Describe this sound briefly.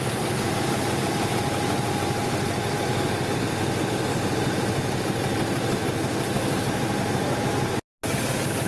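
Alsthom diesel-electric locomotive's engine running steadily at a low, even throttle, a constant hum with no change in pace.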